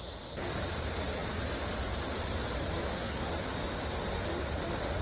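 River water rushing over a low weir: a steady wash of noise with a low rumble underneath, coming in about half a second in.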